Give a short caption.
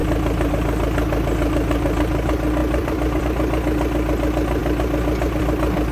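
Case 580 backhoe loader's diesel engine running under load as it tows a stuck pickup truck out of a mud rut on a strap.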